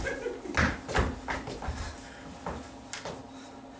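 Footsteps and a few knocks on a stage floor as a performer moves forward and drops to a crouch, the sharpest knock a little under a second in, then faint room hum.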